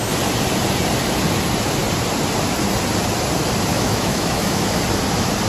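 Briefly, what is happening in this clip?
Waterfall.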